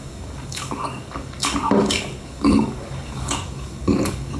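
A person drinking from a glass, gulping and swallowing. Two loud throaty sounds come about one and a half and two and a half seconds in, the first the loudest, followed by a few softer mouth clicks.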